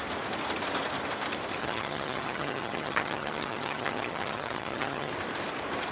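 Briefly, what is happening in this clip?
Steady rain falling on window glass: an even hiss of rain with a few sharper single drop taps standing out.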